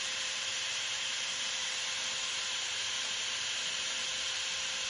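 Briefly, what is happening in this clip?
Small lathe running steadily with a constant motor whine, while abrasive paper rubs against the spinning brass workpiece with a steady hiss as it is sanded smooth.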